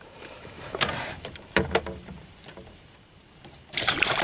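A bass being landed by hand beside a small boat: a few sharp knocks and clicks about one to two seconds in, then a short burst of splashing near the end as the fish is grabbed by the lip at the water's surface.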